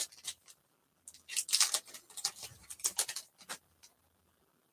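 Foil trading-card pack wrappers crinkling and rustling in the hands, with cards sliding out. The sound comes in short irregular crackly bursts and stops about four seconds in.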